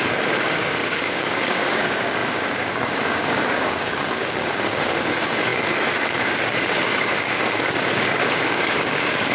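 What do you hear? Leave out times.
Heavy rain falling steadily, with water pouring off roof edges and running over the ground.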